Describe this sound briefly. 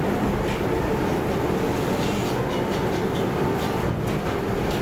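Fish-hold conveyor on a tuna boat running: a steel chute rattling and knocking as tuna slide off it into a tank of rushing, splashing water, over a steady machinery hum. Irregular sharp knocks sound throughout.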